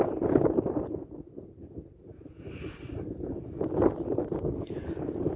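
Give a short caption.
Dog barking and whining in play.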